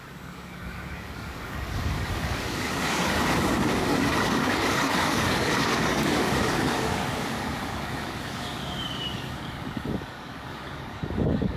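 Double-deck Sydney Trains electric train passing through a station at speed: the rumble and wheel-on-rail noise builds over a couple of seconds, peaks as the carriages rush past, then fades away. A brief low thump near the end.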